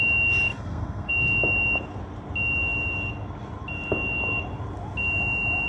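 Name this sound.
fusion machine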